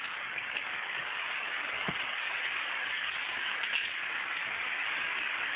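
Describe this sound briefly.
Steady hiss of a phone camera's microphone recording outdoors.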